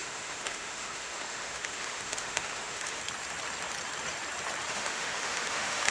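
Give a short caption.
Steady rain hiss with scattered sharp ticks of drops striking, slowly growing louder.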